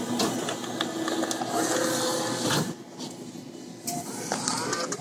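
Claw crane machine's small electric motors whirring as the claw is moved over the prize pile, with scattered clicks.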